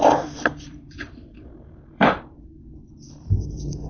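Sharp knocks and clatters of things handled at a stainless steel kitchen sink. A quick cluster comes at the start and a single knock about two seconds in. A low rumble follows, then the loudest and sharpest knock near the end.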